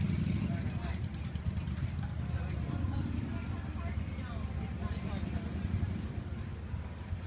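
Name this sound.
rumble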